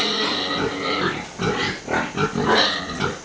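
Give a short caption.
Several domestic pigs grunting and calling, many loud overlapping calls with no pause.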